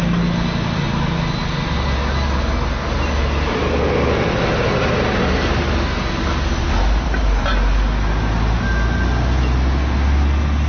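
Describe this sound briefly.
Street traffic.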